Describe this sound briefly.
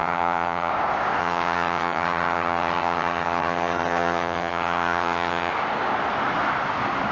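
Steady road-traffic noise from cars and articulated lorries passing below on a busy trunk road: a continuous even rush of tyres and engines.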